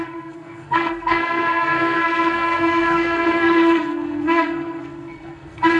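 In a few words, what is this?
steam whistle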